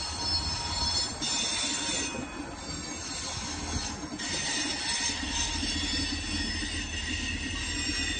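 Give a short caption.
Freight train crossing an old wooden trestle overhead: a diesel locomotive's low rumble.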